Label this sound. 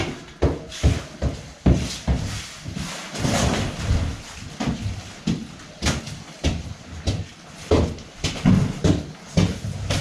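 footsteps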